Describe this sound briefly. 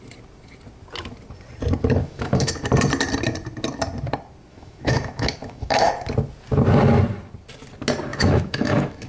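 Dried potpourri pieces and pinecones dropped and pushed into glass swing-top jars.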